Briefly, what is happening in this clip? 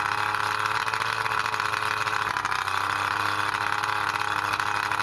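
Johnson 70 hp two-stroke outboard motor idling steadily, run out of the water on a garden-hose flushing attachment.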